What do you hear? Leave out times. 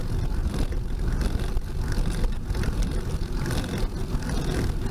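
Steady low rumble of wind and road noise on a bicycle-mounted camera's microphone while riding.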